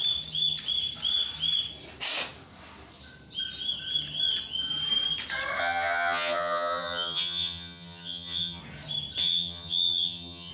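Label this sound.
rooster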